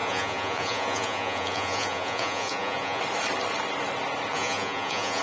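A spatula stirring a thick, watery vegetable mash in a nonstick pan, clicking sharply against the pan several times over a steady low hiss.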